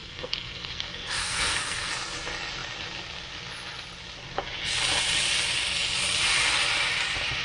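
Shrimp and chicken sausage sizzling in a nonstick frying pan. The sizzle grows louder about five seconds in, as rice and vegetables are tipped into the pan.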